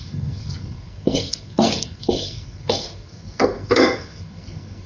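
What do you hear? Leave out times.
Wooden spatula scraping and knocking against a metal wok as stir-fried papaya is tipped out into a serving bowl.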